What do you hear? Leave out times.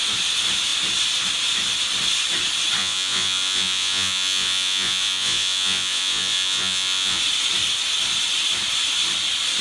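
Steady loud steam hiss in the cab of Denver and Rio Grande Western K-36 steam locomotive #488, over the low rhythmic exhaust chuff of the working engine. Late on, a single short steam whistle toot.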